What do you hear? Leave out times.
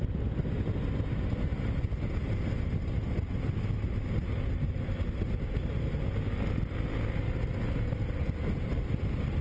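Motorcycle engine running while riding, under heavy wind noise on the microphone.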